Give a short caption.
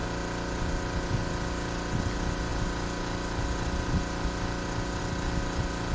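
Steady hum of a running motor or machine that does not change throughout, with light irregular knocks as spark plugs are handled on a cardboard-covered table.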